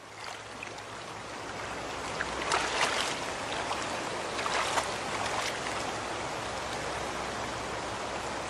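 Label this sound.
water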